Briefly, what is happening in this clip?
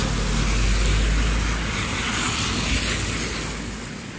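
Motorcycles and a car passing on a wet road, engines running and tyres hissing on the wet asphalt.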